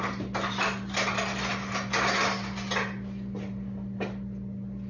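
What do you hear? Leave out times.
Kitchen clatter.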